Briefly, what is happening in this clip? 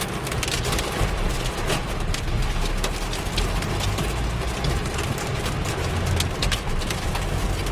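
Hail and heavy rain pelting a car's roof and windshield, heard from inside the car: a dense, unbroken clatter of countless small hits.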